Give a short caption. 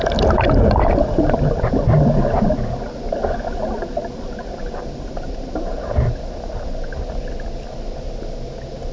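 Muffled underwater noise heard through a camera in its housing.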